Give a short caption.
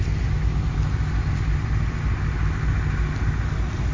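Steady low rumble of engines idling around a harbour quay.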